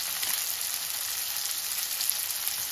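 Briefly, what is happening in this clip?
Beans sizzling as they fry in oil in a pan: a steady sizzling hiss with scattered small crackles.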